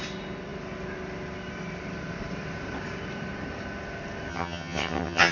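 Vertical hydraulic cardboard baler's electric motor and pump running with a steady hum, with a few sharp metallic knocks near the end, the last one the loudest.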